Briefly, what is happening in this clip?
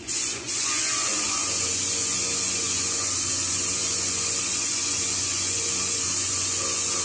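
A steady low hum.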